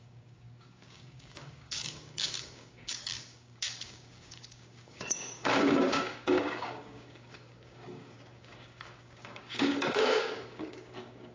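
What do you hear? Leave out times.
Metal hand tools clicking and clinking as a socket on an extension loosens the oil drain plug on a KTM 500 EXC-F engine.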